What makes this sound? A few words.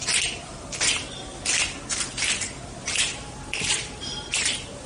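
swishing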